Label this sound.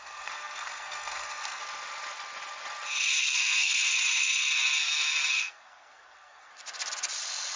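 power tool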